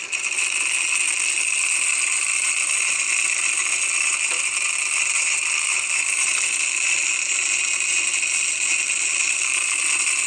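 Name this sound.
electric motor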